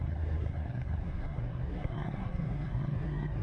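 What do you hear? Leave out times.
Cruiser motorcycle engine running steadily under way, heard from the bike itself with road and wind noise.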